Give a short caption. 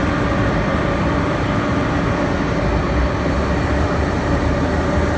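Steady airport ramp noise from jet airliners idling and taxiing: a low rumble with several constant whining tones.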